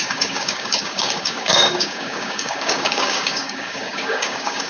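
Close-up eating sounds of biryani eaten by hand: chewing and lip-smacking with small clicks of fingers and rice against plates. About one and a half seconds in comes a single sharp clink of tableware, the loudest sound.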